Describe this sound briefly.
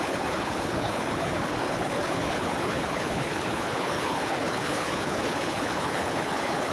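Ocean surf breaking and washing up the beach in a steady, unbroken rush of noise.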